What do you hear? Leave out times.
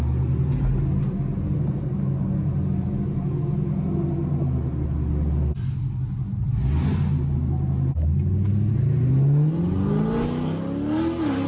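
C7 Corvette's V8 running at low revs, heard from inside the cabin.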